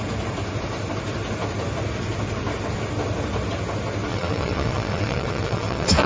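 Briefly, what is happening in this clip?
UNISIGN UV 4000 vertical machining centre running with a steady low hum.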